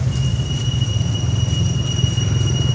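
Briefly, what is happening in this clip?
Outdoor background of a steady low rumble, like distant road traffic.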